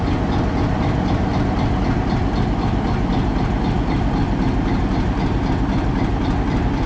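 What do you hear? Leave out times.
Diesel-electric locomotive engine idling with a steady, even throb.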